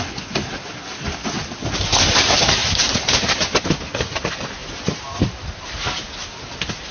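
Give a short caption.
Footsteps on dry ground and rustling of leaves and dry grass as people walk through brush.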